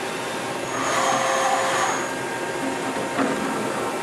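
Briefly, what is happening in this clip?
Milltronics RH-25 CNC mill powered up and running: a steady machine hum with several steady whining tones.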